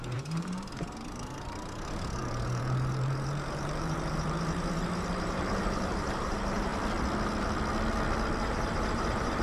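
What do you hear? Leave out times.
Electric bike riding along a road.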